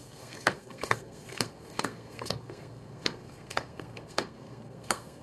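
Playing cards being handled and set down on a tabletop: a run of short, light clicks, roughly two a second.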